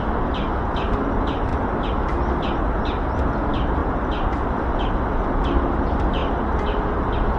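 A bird calling over and over, short falling chirps about twice a second, over a steady rushing noise.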